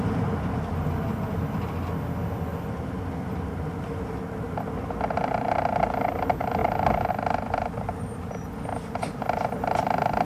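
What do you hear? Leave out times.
Hino Rainbow II (PDG-KR234J2) bus's inline-six diesel engine and drivetrain heard inside the cabin, running steadily with a low hum under way.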